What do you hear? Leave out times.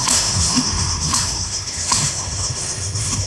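Forest insects chirring in a steady, fast-pulsing high trill.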